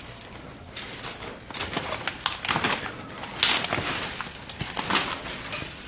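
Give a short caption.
Footsteps crunching and rustling through dry grass and brush, an irregular run of crackles and snaps.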